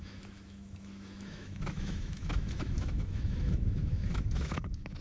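Wind buffeting the microphone of a bike-mounted action camera while the bicycle is ridden, a low rumble growing much louder about one and a half seconds in, with a few sharp clicks or rattles near the end.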